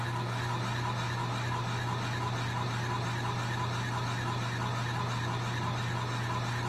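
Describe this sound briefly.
Drill press running steadily with a large boring bit cutting into a log, a constant motor hum.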